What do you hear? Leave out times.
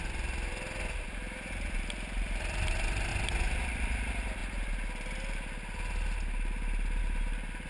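Go-kart motor running through laps, its pitch rising and falling as the kart speeds up and slows for the turns, over a steady low rumble from the moving kart.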